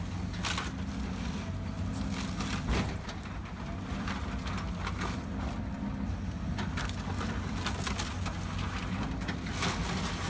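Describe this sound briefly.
John Deere 330 excavator's diesel engine running steadily, heard from the cab, while wood cracks and splinters as the stump shear crushes building debris.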